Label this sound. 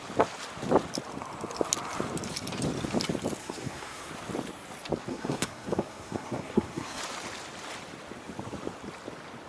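boat hull lapping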